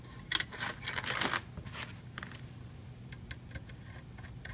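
Hands handling quadcopter frame parts while fitting a landing-gear leg: a sharp click about half a second in, about a second of rustling and scraping, then scattered light ticks.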